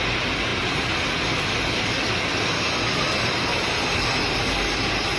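Metal lathe running steadily, its chuck spinning a steel stud bar, a constant even machine noise without pauses.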